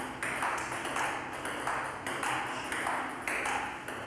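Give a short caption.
Table tennis rally.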